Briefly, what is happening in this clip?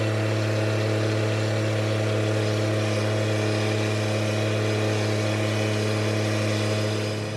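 Kubota B2601 compact tractor's three-cylinder diesel engine running steadily at constant throttle as the tractor drives along, heard from the operator's seat.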